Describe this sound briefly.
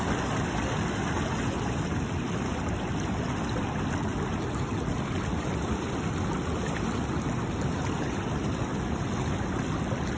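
Fast-flowing river water rushing steadily.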